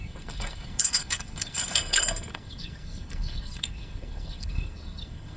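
A person eating soup, slurping noodles, with a metal spoon clinking against the bowl in a burst about one to two and a half seconds in. Small birds chirp throughout.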